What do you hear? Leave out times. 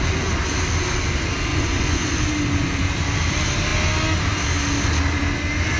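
BMW S1000RR sport bike's inline-four engine under way, heard from the rider's seat.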